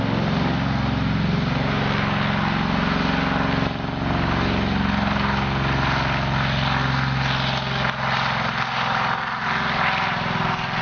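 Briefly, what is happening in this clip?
Two Pratt & Whitney R-2000 Twin Wasp radial engines of a de Havilland Canada DHC-4 Caribou, with their propellers, running during the takeoff run.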